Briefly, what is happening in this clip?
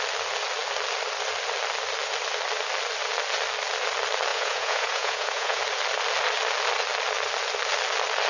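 Steady hiss with scattered faint clicks and crackles.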